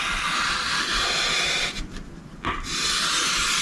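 Rubbing on the inside of a spruce violin top while chalk-fitting a bass bar, done so that the white chalk marks show the high spots still to be removed. The rubbing stops briefly a little past halfway, there is one sharp click, and then the rubbing resumes.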